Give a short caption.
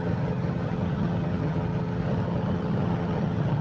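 Van's RV-10 light aircraft's piston engine and propeller running steadily, a constant hum with several steady tones and no change in pitch.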